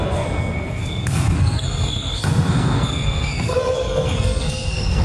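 Volleyball rally on a gym floor: sneakers squeaking in short high tones as players move, and the ball struck sharply about a second in and again a little over a second later.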